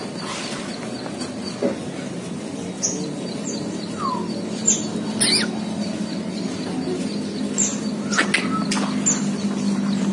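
Scattered short, high bird chirps and calls from caged songbirds, with one lower falling note, and two sharp, loud chirps close together about eight seconds in.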